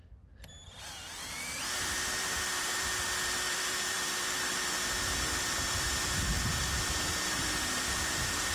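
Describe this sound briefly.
Cordless 18-volt drill boring a rivet hole into a trailer's rear panel.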